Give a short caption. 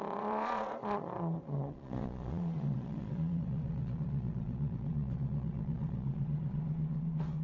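Straight-piped Lexus GS300's 2JZ-GE inline-six, muffler and resonator deleted, idling through the exhaust. The idle steps up a little and settles back.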